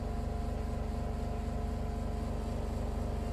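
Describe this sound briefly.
Electric saree polishing machine running steadily, its motor-driven rollers drawing a saree through, with an even hum and whir.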